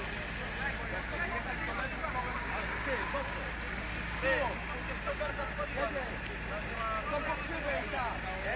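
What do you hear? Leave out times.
Volvo BV 202 tracked carrier's engine running while the vehicle sits in swamp water and mud.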